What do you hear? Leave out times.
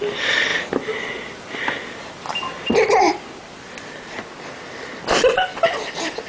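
A baby's excited giggles, breathy squeals and babble in short bursts with quiet gaps between.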